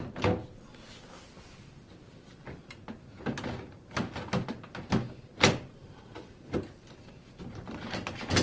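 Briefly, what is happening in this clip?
A plastic refrigerator freezer drawer basket being set onto its drawer frame and metal slide rails. It makes a scattered series of light clicks, knocks and rattles.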